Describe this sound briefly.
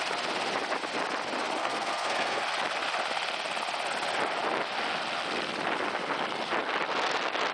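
UH-60 Black Hawk helicopter running on the ground, its turbine engines and main rotor making a loud, steady noise.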